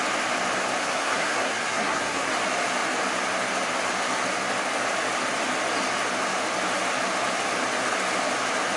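Electric fan running: an even, unbroken noise with a faint low hum underneath.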